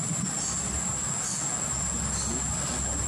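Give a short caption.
Steady high-pitched insect drone. Two sharp clicks stand out.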